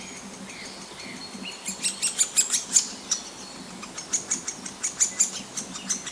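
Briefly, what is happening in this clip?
Great spotted woodpecker chick calling from the nest hole: short high notes repeated throughout.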